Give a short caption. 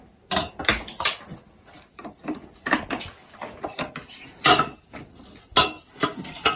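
Plastic water-filter housing being unscrewed and taken off: irregular clunks and knocks of plastic parts, with water sloshing and splashing from the housing.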